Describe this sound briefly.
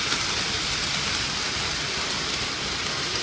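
HO scale Bachmann SD45 model diesel locomotive running on sectional track, a steady high whir from its motor and wheels with faint clicks as it rolls over the rail joints.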